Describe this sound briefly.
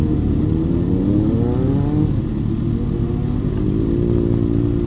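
A steady stream of motorcycles, a mix of cruisers and sport bikes, riding past one after another. Their engines rev up as each pulls away, so rising pitches overlap on a constant rumble.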